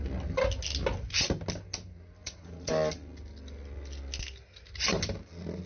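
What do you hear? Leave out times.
Beyblade spinning tops clacking against each other and the plastic stadium walls in a battle.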